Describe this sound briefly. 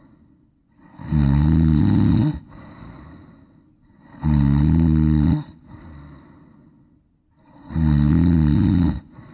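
A person snoring deeply and regularly.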